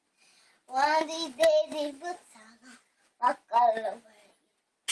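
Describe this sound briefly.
A young girl's voice in two short phrases, sung or chanted.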